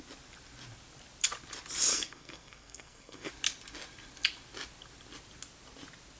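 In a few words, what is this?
chewing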